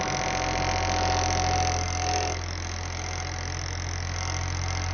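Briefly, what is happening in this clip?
Steady background noise with a low hum.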